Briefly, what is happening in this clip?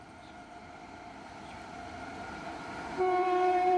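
Indian Railways goods train of automobile-carrier wagons passing at speed.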